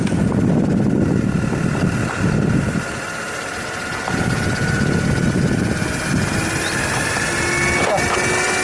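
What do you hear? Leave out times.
Electric RC helicopter's motor and drivetrain whining, the pitch rising steadily as the main rotor spools up on the ground.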